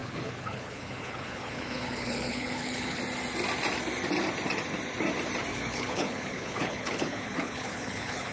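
Tractor engine running steadily as it pulls a heavily loaded straw trailer, with several sharp knocks and clanks in the second half.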